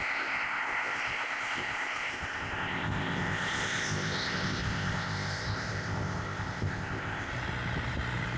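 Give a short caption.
New Holland 3630 tractor's three-cylinder diesel engine with an aftermarket turbocharger, working under load as it pulls a tillage implement. A steady high whine sits over the engine note.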